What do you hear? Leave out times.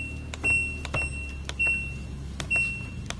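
LG top-load washing machine control panel beeping as its buttons are pressed one after another: about ten short, identical high beeps, each starting with a soft button click, irregularly spaced. The buttons register presses again, where before only the power button worked.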